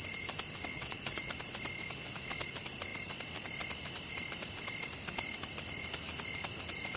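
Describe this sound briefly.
Crickets chirping at night: a steady high trill, with a lower chirp repeating at an even pace.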